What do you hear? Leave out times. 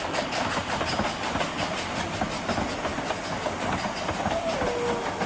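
Narrow-gauge steam tank locomotive No. 762 working hard up a 1 in 50 gradient.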